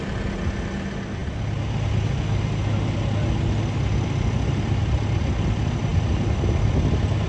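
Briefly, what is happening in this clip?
Diesel engines of heavy construction machinery running steadily.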